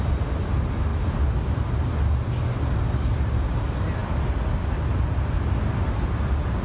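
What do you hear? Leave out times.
Steady high-pitched insect trilling over a low city traffic rumble.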